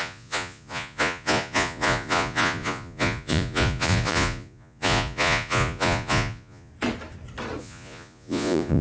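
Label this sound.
knocking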